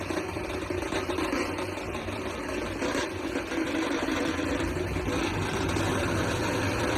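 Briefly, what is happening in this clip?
A vehicle engine running steadily under the noise of a crowd, with a few short knocks.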